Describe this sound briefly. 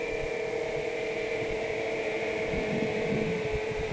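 Scale MD 369 RC helicopter in flight.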